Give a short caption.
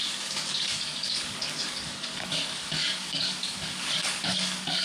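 Chopped garlic and aromatics hitting hot oil in a wok, sizzling loudly at once and frying on, with a metal spatula scraping and tapping the wok as they are stirred.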